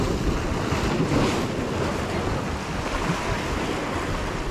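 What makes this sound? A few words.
waves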